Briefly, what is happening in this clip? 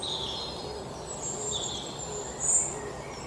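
Forest ambience: many small birds chirping and singing quick trills over a steady background hiss.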